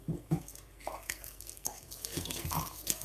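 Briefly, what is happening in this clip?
Seasoning cube being crumbled by hand into a pot of batter.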